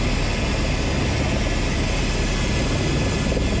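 Airbus H125 helicopter's main rotor and single turboshaft engine heard from inside the cabin on approach to landing: a steady, even drone with a low rumble underneath.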